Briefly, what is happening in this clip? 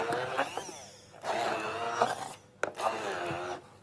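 Bamix immersion blender puréeing chickpeas with tahini and lemon juice into hummus, run in about four short bursts with pauses between them, its pitch shifting as the blade works through the thick paste.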